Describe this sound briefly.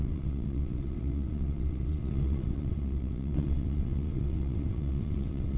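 Steady low rumble of a Boeing 737-900's jet engines and rushing air, heard inside the passenger cabin on final approach, with a faint steady whine above it.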